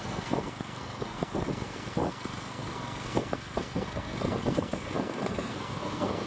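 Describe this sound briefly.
The small engine of a Thiermann compact auger machine running steadily.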